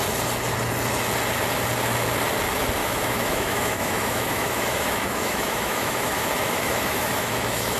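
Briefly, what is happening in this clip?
Gas torch flame rushing steadily against a burning plastic computer mouse.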